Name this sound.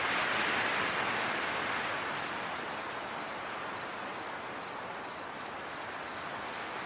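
cricket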